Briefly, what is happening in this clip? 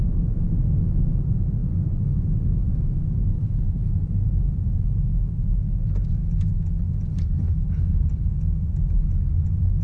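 Honda Clarity accelerating hard in EV mode, heard from inside the cabin.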